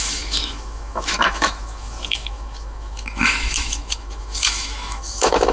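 Small screwdriver prying and scraping at the metal baseplate of a diecast toy car to lever it free after its rivet has been drilled out: a string of irregular clicks and scrapes of metal on metal.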